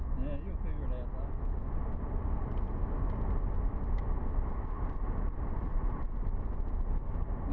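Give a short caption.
Car driving along the road with a steady low rumble of engine and road noise, and indistinct voices talking over it in places.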